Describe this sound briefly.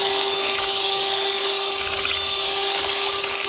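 Electric hand mixer running steadily with a constant motor whine, its beaters whipping cream in a glass bowl as the cream thickens and turns white.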